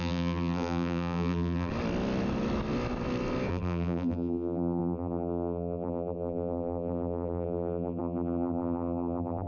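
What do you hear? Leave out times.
Off-road motorcycle engine, its pitch rising and falling as it is revved and ridden.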